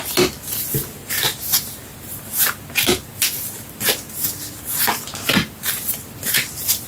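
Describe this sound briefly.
Oracle cards being shuffled and handled.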